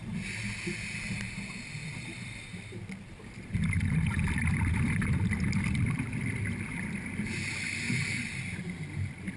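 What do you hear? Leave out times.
Scuba diver breathing through a regulator underwater.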